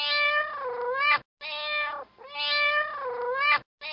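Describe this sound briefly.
A looped soundtrack of high, pitched animal-like cries.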